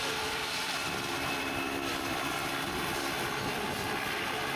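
Radio-controlled scale model of an AS 332M1 Super Puma helicopter in flight: a steady rotor and drive noise with a few held tones running through it.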